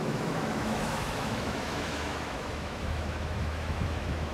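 Steady rushing hiss of background noise, with a low hum joining it about halfway through.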